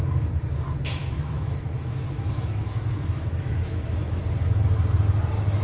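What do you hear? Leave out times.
Pencil rubbing and scratching across drawing paper in short strokes over a steady low hum, with a couple of sharp ticks early on.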